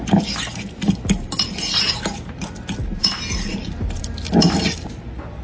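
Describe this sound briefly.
A metal fork mashing and stirring avocado in a bowl, scraping and clinking against the bowl in an irregular run of strokes.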